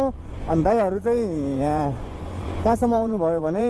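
A person's voice talking over the steady low hum of a riding motorcycle, with a short pause just after two seconds in; the hum fades a little after three seconds.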